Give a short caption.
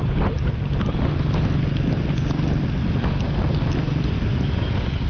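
Heavy wind buffeting the microphone of a motorcycle riding at speed, with the bike's engine running steadily underneath.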